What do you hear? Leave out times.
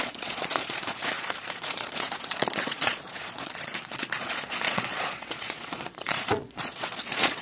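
Plastic packaging crinkling and rustling as a courier mailer bag and a thin inner poly bag are handled and torn open.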